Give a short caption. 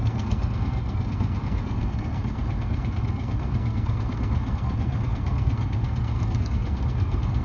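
Several vintage tractor engines running as the tractors drive slowly past, a steady low knocking beat.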